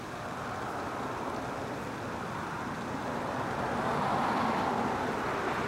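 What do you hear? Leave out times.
Road traffic noise.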